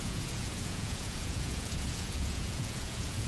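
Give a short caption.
Steady rain falling as an even hiss.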